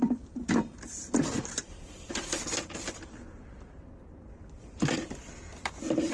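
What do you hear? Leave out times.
Junk being rummaged through in a dumpster: rustling cardboard and plastic packing straps, with irregular clatters and knocks as items are moved.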